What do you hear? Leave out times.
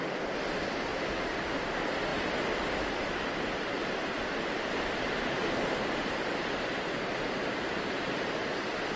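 Small waves washing onto a sandy beach: a steady, even rush of surf with no distinct breaks standing out.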